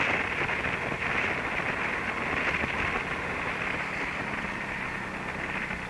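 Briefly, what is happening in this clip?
A go-kart being driven round an indoor track, heard from on board.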